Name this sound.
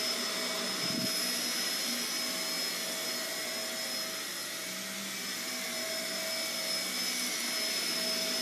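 vacuum cleaner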